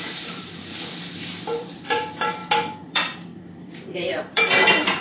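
Stir-fried vegetables scraped out of a non-stick frying pan onto a ceramic plate with a wooden spatula. A fading sizzle, then about five ringing knocks of spatula against pan and plate, and a louder scrape near the end.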